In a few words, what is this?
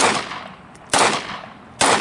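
pistol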